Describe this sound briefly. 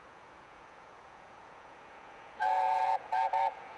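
Chime whistle of an LNER A4 Pacific steam locomotive, very loud.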